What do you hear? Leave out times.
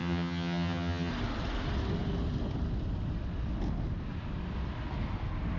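Steady wind noise buffeting a GoPro's microphone in motion.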